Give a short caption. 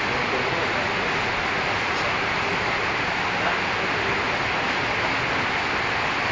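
Steady loud hiss with no distinct events.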